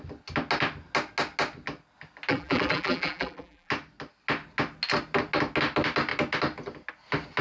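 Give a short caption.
Small hammer tapping a chisel into a plaster fossil-dig block.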